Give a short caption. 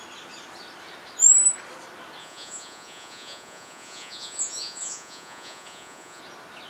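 Wild birds chirping faintly.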